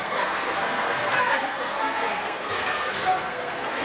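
Spectators chattering in a school gymnasium, with a basketball bouncing on the hardwood floor and a sharp knock about three seconds in.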